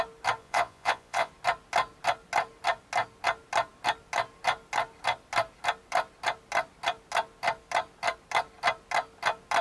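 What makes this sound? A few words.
ticking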